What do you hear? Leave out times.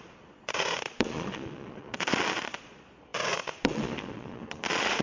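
A 16-shot, 500-gram aerial multi-shot fireworks cake firing shot after shot.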